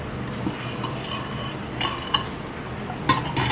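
A metal spoon stirring a liquid sauce in a bowl, with a few light clinks of the spoon against the bowl about one and a half seconds in and again about three seconds in, over a steady hiss.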